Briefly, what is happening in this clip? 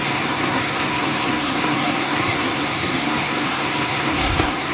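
Band sawmill running, its blade sawing lengthwise through a teak log over a steady machine hum; the hiss shifts abruptly a few times.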